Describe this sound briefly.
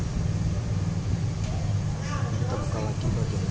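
A steady low rumble throughout, with a few light clicks as a metal shield cover is pried off a phone's circuit board.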